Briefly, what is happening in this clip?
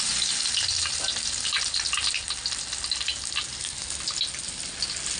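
Fish steaks sizzling and crackling in hot oil in a metal wok, with a spatula moving the pieces.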